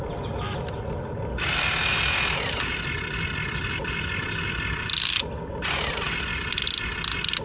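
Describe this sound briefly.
The Huina 1592 1:14 RC excavator's electric motors and metal gearboxes whine as the boom, arm and bucket move, the whine shifting in pitch and stopping and starting as each function is run.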